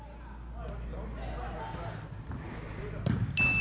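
A soccer ball is kicked and bounces on artificial turf in a large, echoing indoor hall, with players' voices in the background. A sharp kick lands about three seconds in, and a short, high whistle-like tone follows near the end.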